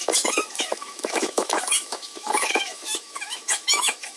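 Time-lapse sped-up class audio: voices and studio sounds turned into a rapid, high-pitched chatter of squeaks and clicks.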